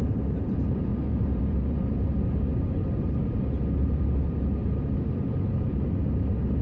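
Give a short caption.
Inside the cabin of an Airbus A319-111 climbing after takeoff: its CFM56-5B turbofan engines and the airflow make a loud, steady noise with a few faint steady tones over it.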